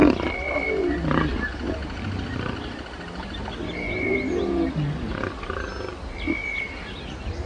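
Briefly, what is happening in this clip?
Lions growling and snarling in repeated rough bursts.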